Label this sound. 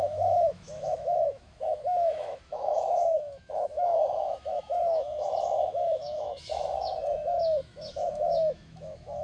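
dove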